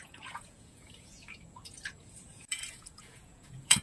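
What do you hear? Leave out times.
Hard-boiled eggs being peeled by hand.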